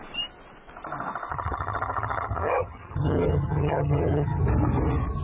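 Wolves snarling and growling: a fast rattling snarl about a second in, then louder, deeper growling with short cries from about three seconds in.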